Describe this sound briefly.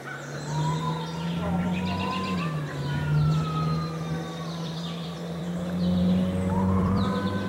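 A toddler screaming and wailing some way off in long, drawn-out cries that rise and fall in pitch, faint over a steady low hum.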